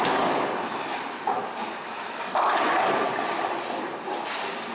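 A bowling ball lands on the lane with a sudden loud onset and rolls down it. About two seconds in, it crashes into the pins with a clatter lasting about a second. Other lanes' rolling and pin noise runs underneath.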